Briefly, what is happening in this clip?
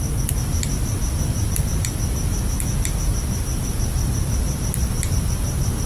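Crickets trilling steadily in a high, rapidly pulsing tone over a low steady rumble.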